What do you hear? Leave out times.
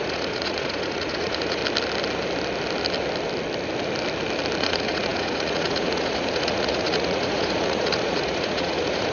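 Heavy wind rush on a motorcycle-mounted camera's microphone, with a Buell 1125R's V-twin engine running steadily underneath at cruising speed.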